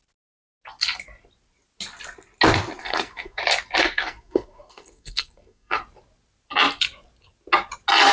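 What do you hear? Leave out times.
Close-miked eating.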